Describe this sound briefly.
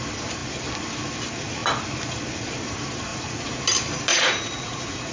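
Table knife scraping around a muffin cup in a metal muffin tin and knocking against the pan as a baked muffin is prised out: a few short scrapes and clicks.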